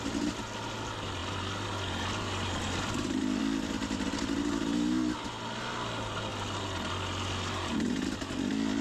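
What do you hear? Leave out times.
Husqvarna TE250i two-stroke single-cylinder dirt bike engine running under load.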